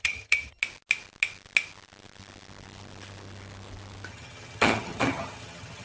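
A series of light, ringing taps on a hard object, about three or four a second, stopping about one and a half seconds in.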